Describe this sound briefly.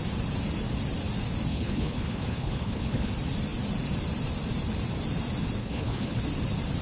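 Steady rushing of water cascading over rocks in a mountain stream.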